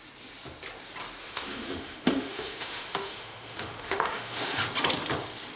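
Cardboard box being handled and turned over on a wooden tabletop: irregular rubbing and sliding of cardboard against the wood, with a sharp knock a little over two seconds in.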